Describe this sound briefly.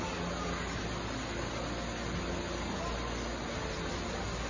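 Steady rushing of a small waterfall splashing into a pool, with faint, indistinct voices underneath.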